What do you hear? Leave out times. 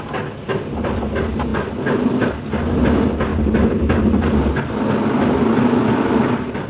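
Irregular clicks and rustling from a screwdriver and stiff electrical cable being worked into the terminal block of an instant electric water heater, over a steady noisy background with a low rumble.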